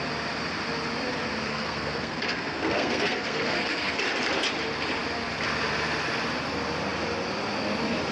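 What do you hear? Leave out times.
Caterpillar hydraulic excavator with a demolition grapple working close by: a steady diesel drone with a hydraulic whine that rises and falls in pitch as the machine slews and lifts its boom, and a few knocks and clanks.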